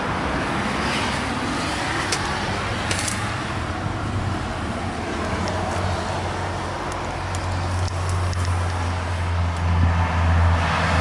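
A motor vehicle's engine running steadily with a low drone that grows louder over the second half, with a few light clicks over it.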